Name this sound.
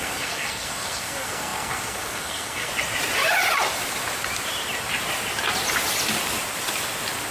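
zipper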